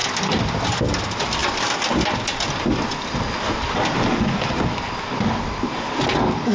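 Dry rat-nest debris and crumbling old padding spilling out of a truck cab as a rotted pad is pulled down, a run of irregular crackles and patters with a few heavier thumps.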